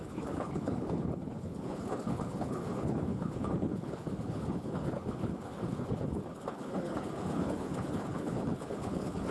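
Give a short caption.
A train hauled by two GWR steam locomotives, a 7800 Class Manor and a 9351 Mogul, heard from an open carriage window at speed. The coach wheels clatter over rail joints under the steady rush of the moving train.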